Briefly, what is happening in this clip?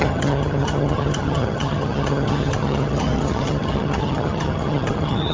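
Tefal electric food steamer's wind-up mechanical timer ticking with quick, even ticks just after its dial is set.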